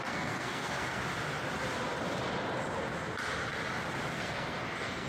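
Ice hockey game play: steady rink noise from skates and the crowd, with three sharp knocks from the play, the loudest about two seconds in.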